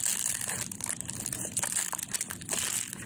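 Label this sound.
foil wrapper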